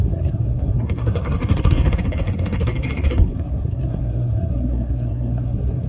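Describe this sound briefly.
Chicken noodle soup simmering in a metal pot on an electric stove, a steady low bubbling.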